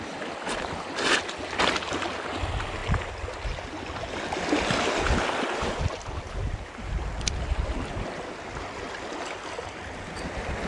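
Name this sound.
waves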